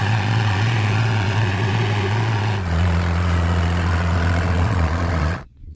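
Farmtrac Champion XP41 tractor's three-cylinder diesel engine running under load as the tractor pulls through soft sand with its rear wheels spinning. The engine note steps lower about two and a half seconds in, and the sound cuts off suddenly near the end.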